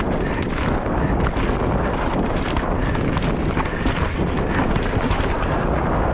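Mountain bike descending a rocky dirt trail, with the tyres rolling over stones and the bike clattering in many quick clicks, under heavy wind rush on the microphone.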